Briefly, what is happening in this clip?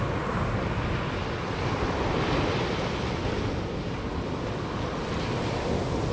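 Ocean surf breaking and washing up a sandy beach around rocks.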